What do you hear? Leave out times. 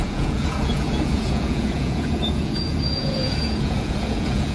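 Maruti Gypsy rally car's engine heard from inside the cabin, running steadily while cruising.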